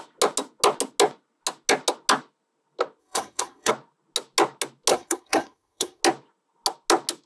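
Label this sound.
magnetic balls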